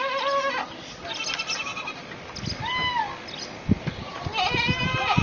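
Cranes calling from a field: about four loud, trumpeting calls, each under a second long. The one near the middle rises and falls in pitch.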